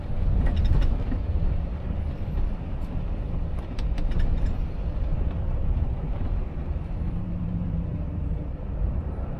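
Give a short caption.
Cab interior of a Volvo FH truck on a wet road: a steady low rumble of engine and tyre noise as the truck slows down.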